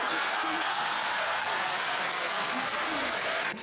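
Studio audience applauding after a joke's punchline; the clapping is loud and steady and stops abruptly just before the end.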